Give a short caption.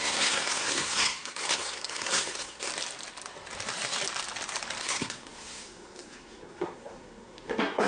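Sealed plastic bags of plastic construction-kit parts crinkling and rustling as they are pulled out of a cardboard box and put down on a table.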